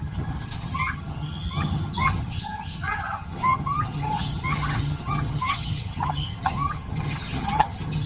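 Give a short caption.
Domestic turkeys calling during mating: many short, rising chirps and yelps, repeated throughout, over a low steady rumble.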